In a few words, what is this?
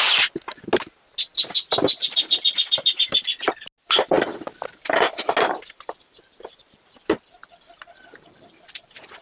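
power drill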